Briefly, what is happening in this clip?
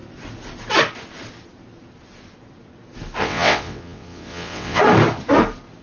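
A large latex balloon being pressed and sat on: a few short rubbing, squashing noises.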